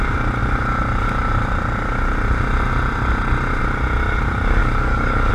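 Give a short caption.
Yamaha Grizzly 700 ATV's single-cylinder engine running steadily while riding, with a low rumble and a steady high whine that hold even throughout.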